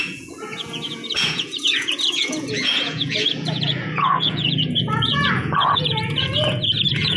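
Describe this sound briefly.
Young Aseel chicks peeping and chirping rapidly and almost without pause while they feed from a steel bowl. Sharp clicks of beaks pecking against the metal are scattered through it, and a hen clucks alongside.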